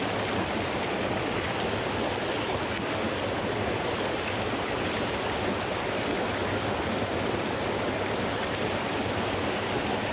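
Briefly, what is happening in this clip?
Mountain stream rushing over rocks and small cascades in a steady flow of water.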